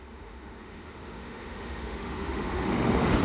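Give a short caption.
Sydney Trains double-deck electric passenger train passing close by at speed.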